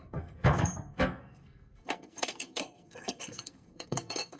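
Metal clinking and knocking from steel parts and hand tools being handled: a few heavier knocks in the first second or so, then a run of quick, irregular sharp clinks.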